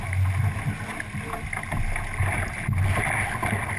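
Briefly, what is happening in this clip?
Water rushing and splashing along the hull of a 29er skiff sailing under way, with irregular knocks and slaps of the hull through the waves.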